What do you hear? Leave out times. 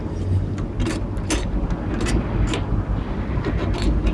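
Light, scattered clicks and taps as a projector lamp is pushed back and seated in its metal housing by hand.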